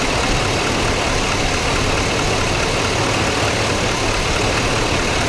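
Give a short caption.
2003 Chevy Suburban's 5.3-liter V8 idling steadily under an open hood. A broken wire at the fuel injector harness connector is being jiggled, which makes the engine misfire and run rough off and on.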